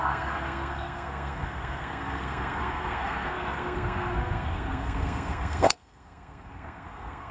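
Golf iron striking a ball off the tee: a single sharp impact about five and a half seconds in, a shot struck a little fat. Before it a steady outdoor background with a faint low hum, which drops away abruptly right after the strike.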